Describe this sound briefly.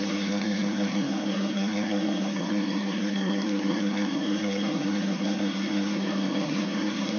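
Woodturning lathe running with a steady, even hum as a hand-held turning tool shaves a spinning carrot.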